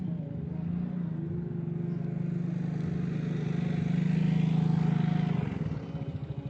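An engine running close by with a fast, even firing pulse, growing louder to a peak about four to five seconds in and then fading off.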